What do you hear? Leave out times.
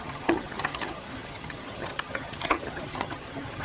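Silicone spatula stirring thick lemon custard in a stainless steel saucepan.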